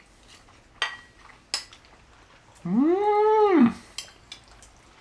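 Cutlery clicking on a plate a couple of times, then a single drawn-out vocal sound about a second long that rises in pitch, holds and falls away.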